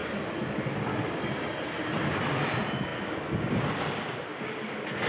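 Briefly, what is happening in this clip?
Freight cars of an intermodal container train rolling past, the steel wheels rumbling and clattering over the rails.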